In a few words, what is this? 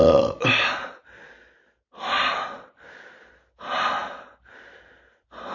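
breathing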